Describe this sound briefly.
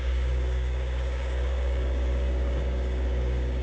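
Compact track loader's diesel engine running steadily at a constant speed.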